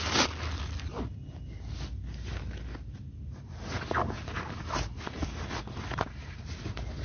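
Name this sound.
plastic bag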